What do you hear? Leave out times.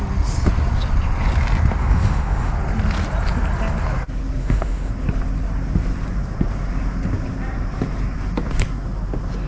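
Outdoor walking ambience: a steady low rumble of wind on the camera microphone, with footsteps and faint voices in the background.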